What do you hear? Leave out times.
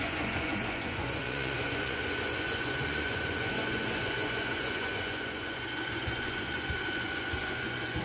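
Sailrite Ultrafeed zigzag walking-foot sewing machine running steadily, stitching heavy sailcloth with a fast, even ticking of the needle.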